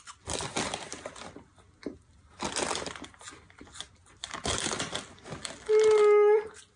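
Crunchy cheese corn twist puffs being chewed while a plastic snack bag crinkles, in short bursts about two seconds apart. About five and a half seconds in comes a short, level hummed "mmm".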